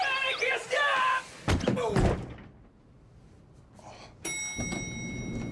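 A man yelling as he slides across a slippery floor, then two heavy thuds of an impact about one and a half seconds in. Near the end comes a sudden sustained high, bell-like ring.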